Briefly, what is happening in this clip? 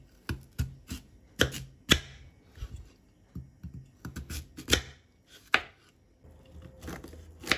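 Knife scraping and clicking on a taro being peeled.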